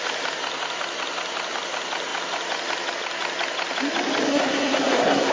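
Car driving on a snow-covered road, heard from inside the cabin: steady engine and road noise with a fast, even ticking running through it.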